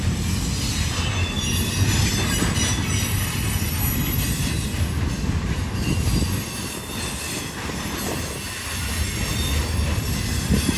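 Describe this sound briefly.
Double-stack intermodal container cars of a freight train rolling past, a steady rumble and clatter of steel wheels on the rails, with brief high wheel squeals now and then.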